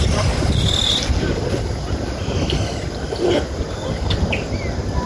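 Outdoor park ambience: a few short bird chirps over a faint steady insect hum, with a low rumble of wind on the microphone that is strongest in the first second.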